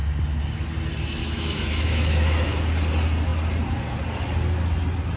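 A motor vehicle passing on the road, swelling to its loudest about two seconds in and then fading, over a steady low rumble of wind on the microphone.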